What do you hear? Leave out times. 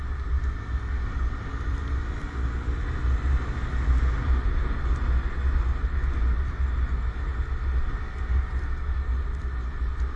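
A motorcycle on the move: heavy wind rumble on the microphone with the engine running underneath, its note gliding up a few times as the bike picks up speed.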